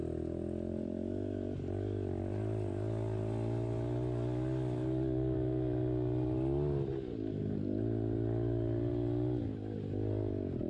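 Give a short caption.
Small four-stroke single-cylinder pit bike engine working hard up a dirt trail, its revs rising and falling with the throttle and dropping off briefly a few times.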